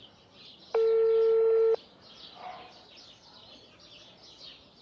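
Mobile phone ringback tone on speaker: one steady beep lasting about a second, starting about a second in, the sign that the called phone is ringing. Birds chirp faintly in the background.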